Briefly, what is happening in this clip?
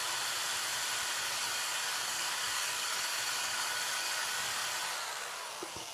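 Electric drill running at steady speed, spinning a copper soldering-iron tip against a flat file: a steady motor whine mixed with the rasp of the file grinding the copper to a point.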